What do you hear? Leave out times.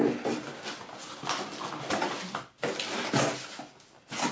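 Plastic bags crinkling and cardboard packaging inserts rustling and scraping.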